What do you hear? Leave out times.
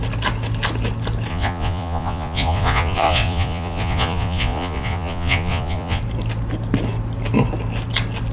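Close-miked eating of jjajang noodles.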